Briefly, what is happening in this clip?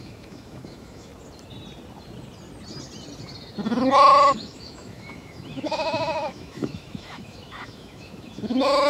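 Zwartbles lambs bleating, about five or six calls spread out with quiet gaps between.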